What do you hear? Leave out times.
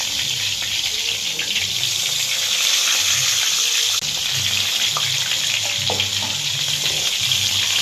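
Steady, loud sizzling of hot oil in a kadai as brinjal slices coated in turmeric, salt and chilli powder fry in it, more slices being laid into the pan.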